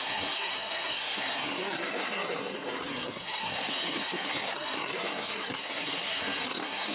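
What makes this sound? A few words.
turboprop aircraft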